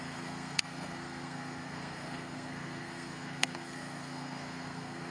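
A steady low motor hum, with two sharp clicks, the first about half a second in and the second a few seconds later.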